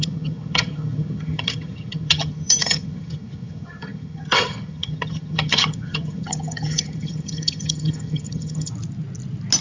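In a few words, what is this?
hand tools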